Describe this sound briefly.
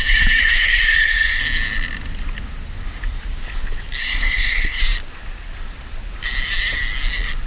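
Fishing reel under load from a hooked halibut, giving a whirring, ratcheting mechanical sound in stop-start bursts.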